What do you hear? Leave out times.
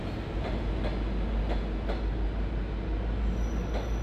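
Diesel locomotive-hauled passenger train moving through the station.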